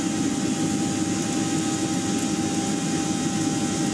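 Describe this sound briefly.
Jet airliner's engines heard inside the cabin while taxiing: a loud, steady rumble with a constant whine over it.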